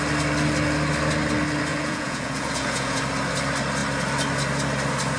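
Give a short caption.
Case IH Maxxum 125 tractor's engine running steadily while baling with a Case IH RB 344 round baler.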